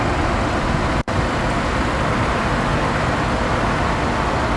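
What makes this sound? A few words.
car engine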